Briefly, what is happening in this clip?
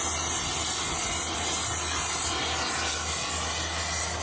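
Oxy-fuel gas torch flame hissing steadily as it heats a cast iron tractor transmission housing.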